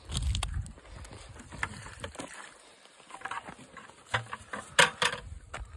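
Water and drowned mice sloshing and splattering out of a tipped plastic bucket trap onto the dirt, followed by a few sharp knocks and handling noise.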